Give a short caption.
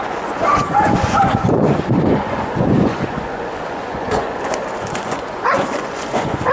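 Indistinct voices of people talking at a distance, in short bursts with pauses, with a few sharp thuds among them.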